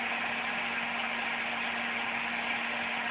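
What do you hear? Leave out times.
Electric fan running with a steady, even hum and whir.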